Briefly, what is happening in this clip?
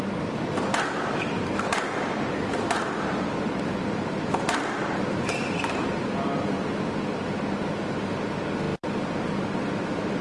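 Squash rally.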